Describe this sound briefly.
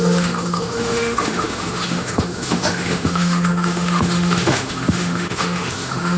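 Cloth sheets being gathered and handled on the floor, rustling, with scattered small knocks, over a steady low electrical hum.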